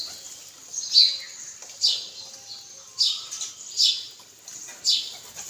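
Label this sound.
pigeon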